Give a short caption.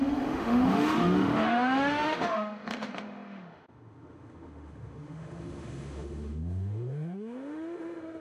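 Audi R8's 5.2-litre V10 engine revving in an underground car park. It opens with a long climb in engine pitch under acceleration.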